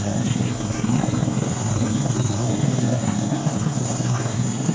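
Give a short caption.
An engine running steadily with a low, even putter, with insects chirping high and faint in the background.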